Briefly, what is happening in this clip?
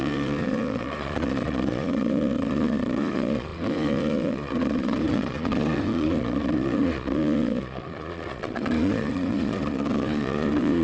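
Dirt bike engine under way on a rough trail, revving up and down over and over as the throttle is worked, with a few brief drops in the engine sound.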